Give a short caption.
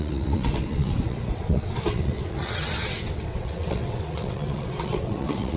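Pakistan Railways passenger coaches rolling slowly past on arrival at a station, wheels rumbling and clicking over the rail joints.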